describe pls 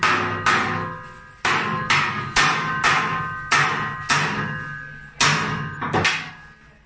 Sound from a blacksmith hitting metals with hammer.